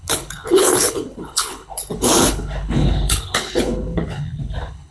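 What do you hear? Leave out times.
Close-up eating sounds: a spoon scraping and clicking against a small ceramic bowl of yogurt, with soft mouth and chewing sounds.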